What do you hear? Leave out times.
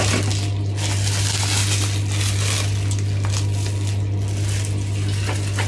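Bubble wrap crinkling and crackling in fits and starts as a wrapped plastic container is unwrapped by hand, over a steady low hum.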